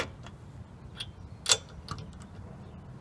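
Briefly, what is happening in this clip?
Socket ratchet clicking in quick runs as lug nuts are run down and snugged on a steel wheel, with a few louder single metal clacks.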